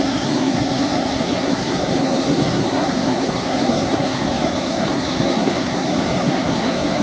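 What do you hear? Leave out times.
Small creek cascade: water spilling over rock ledges into a pool, a steady, even rush and splash.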